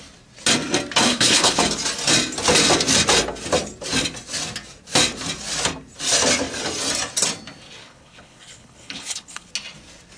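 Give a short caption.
A hard drive being slid back and forth in the steel drive bay of a computer case: metal scraping and rubbing on metal in irregular stretches, with knocks and clicks as it seats against the rails.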